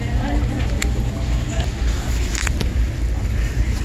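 Shop background noise: a steady low rumble with faint voices, and sharp clicks about a second in and again around two and a half seconds in.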